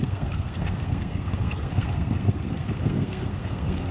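Low, steady engine hum of a small motor ferry boat approaching across the river, with wind buffeting the microphone.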